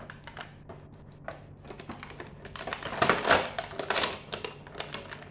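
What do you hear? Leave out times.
Small plastic toy furniture pieces being handled and pulled out of a moulded plastic packaging tray.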